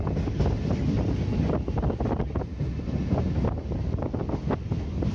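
Wind buffeting the microphone at an open train window, over the rumble of the train running along the track.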